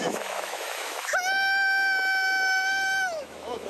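Small waves washing over the sand, then about a second in a person lets out one long, high, held scream lasting about two seconds, its pitch dropping away at the end.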